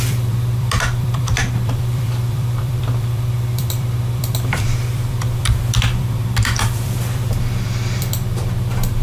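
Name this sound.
computer keyboard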